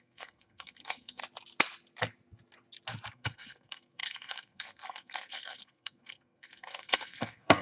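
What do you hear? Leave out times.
Trading-card pack wrappers being snipped open with scissors and crinkled, with cards clicking and shuffling as they are handled and stacked, in quick irregular bursts.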